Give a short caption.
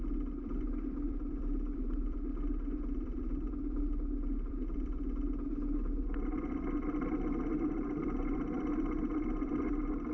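Boat engine running at a steady, even hum.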